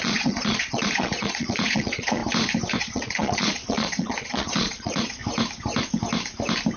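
eSUN eVacuum kit's hand-operated pump worked rapidly on a vacuum bag's valve, a quick, even run of pumping strokes as air is sucked out of the bag.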